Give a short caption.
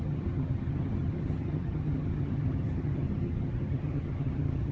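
Steady low rumble of a Boeing 787-8 in flight, engine and airflow noise heard inside the passenger cabin.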